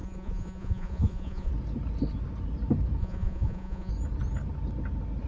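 Birds giving short high chirps, often in pairs, over the steady low rumble of a vehicle's running engine.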